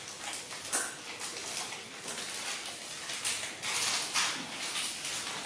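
Soft grass broom sweeping a floor in repeated short, hissing strokes, coming closer together in the second half.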